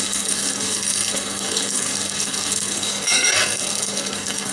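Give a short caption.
Pişi dough rounds frying in hot oil in a deep pot, a steady crackling sizzle.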